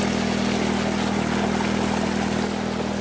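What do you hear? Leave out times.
Water pouring into a highbanker's metal header box and rushing down the sluice, over the steady hum of an engine running at constant speed.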